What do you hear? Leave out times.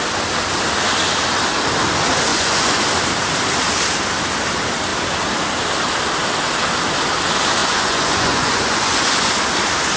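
Wind buffeting the microphone over the steady rush of waves, with a few brief splashing surges.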